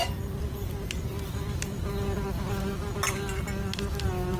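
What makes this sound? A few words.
insect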